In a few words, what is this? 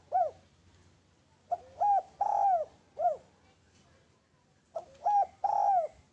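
dove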